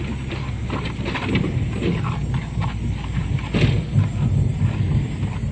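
Irregular knocks and scrapes of stones and wet concrete being worked by hand in a cyclopean-concrete footing, over a steady low engine hum.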